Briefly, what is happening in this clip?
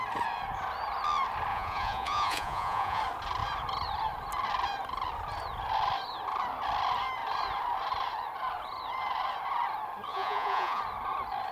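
A large flock of common cranes calling in flight, a continuous chorus of many overlapping trumpeting calls as the birds fly in to their night roost.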